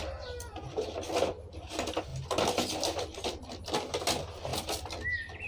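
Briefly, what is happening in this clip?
Clear plastic blister packaging crackling and clicking as action figures are handled and pulled out of their moulded tray. Birds call now and then in the background.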